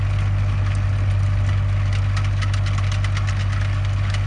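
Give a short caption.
Steyr 768 tractor's diesel engine running steadily under load while it pulls a sugar beet inter-row cultivator, growing gradually fainter as the tractor moves away.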